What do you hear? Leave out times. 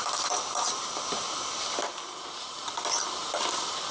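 Metal spoon clinking and tapping against a stainless steel bowl and glass jars as diced black radish is scooped and spooned into half-litre jars.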